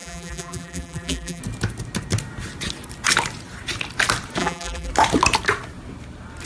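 Clear jelly-like slime squeezed and kneaded by hand, giving sticky wet squelches and crackling pops, loudest in clusters from about three seconds in to near the end.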